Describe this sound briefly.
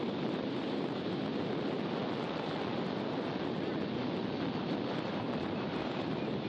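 Loud, steady rush of airflow buffeting the microphone of a camera mounted on a hang glider in flight.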